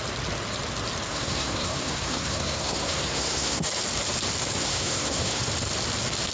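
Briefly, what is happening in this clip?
Heavy rain falling steadily, hissing on pavement.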